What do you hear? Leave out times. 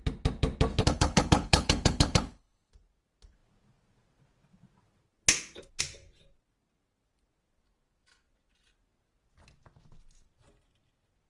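Small metal parts and screws of a 1970 Tonka Formula One toy car being handled and fitted together.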